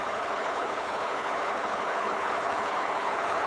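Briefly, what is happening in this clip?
Diesel engines of a Northern Ireland Railways CAF Class 3000 (C3K) multiple unit under power as the train pulls away, growing steadily louder.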